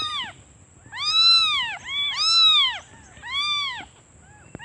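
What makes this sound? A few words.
kitten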